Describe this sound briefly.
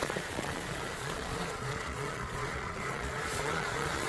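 Snowmobile engine idling.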